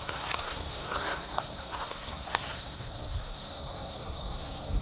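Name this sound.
cicada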